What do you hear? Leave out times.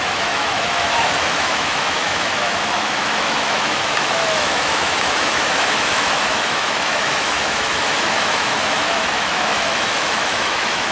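Steady rushing hiss of rough, breaking water and surf churning at the harbour mouth, heard from a distance.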